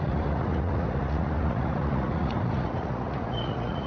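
A steady low engine rumble, easing slightly in the second half, with a faint single click about halfway through.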